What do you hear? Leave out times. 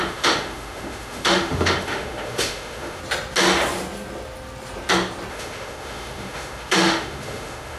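A string of about ten irregular sharp knocks and clacks, some single and some in quick pairs, each ringing briefly at the same pitch.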